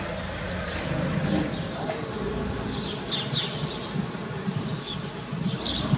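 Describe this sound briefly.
Outdoor ambience of small birds chirping.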